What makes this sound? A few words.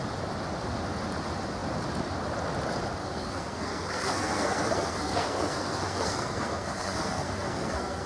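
wind and waves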